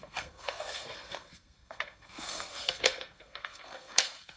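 Leather bootlaces being pulled and drawn through the metal eyelets of a boot: faint rustling and scraping with a few light ticks.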